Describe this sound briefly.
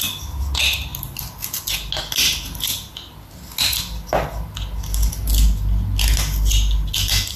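Whittling knife slicing thin shavings off a wood branch.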